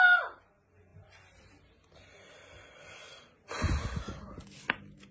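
A high, held vocal cry that breaks off about half a second in. Then a short, loud rush of breathy noise with a low rumble about four seconds in, and a single click just after.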